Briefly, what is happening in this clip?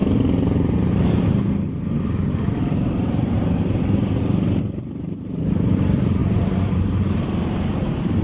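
Motorcycle engine running steadily while riding.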